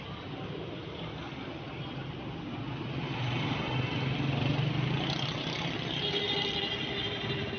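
Motorcycle engine running steadily with a low hum amid street traffic; it swells a little partway through and a higher whine joins in the second half.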